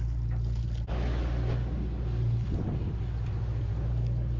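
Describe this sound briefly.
Party boat's engine running with a steady low drone, under wind and sea noise.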